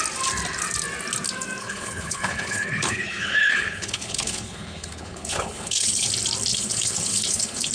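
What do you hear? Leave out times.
Running tap water splashing onto snails in a plastic basket and over rubbing hands, rinsing off the snails' slime after a lime scrub.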